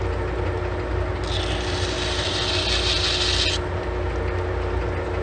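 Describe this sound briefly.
Monarch lathe running with a steady hum and whine while a parting tool cuts dry into a spinning metal sleeve.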